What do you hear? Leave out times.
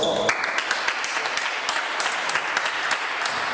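Table tennis ball pinging off table and bats at the close of a rally.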